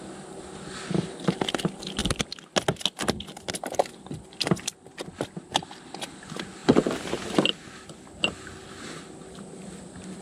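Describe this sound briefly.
Handling noises of fishing tackle with a freshly landed small sabre carp.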